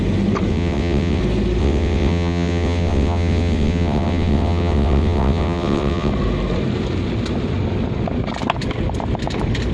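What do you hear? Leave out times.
Car engine and tyre noise heard from inside the cabin while driving on a wet road.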